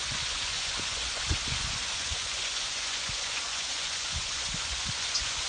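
Steady hiss of rushing creek water, with a few soft low thumps.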